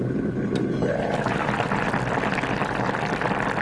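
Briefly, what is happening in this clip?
A pot of butternut squash soup bubbling at a boil.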